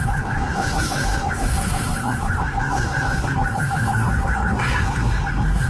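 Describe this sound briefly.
Ambulance siren sounding continuously in a fast, steady warble, over a low rumble of traffic.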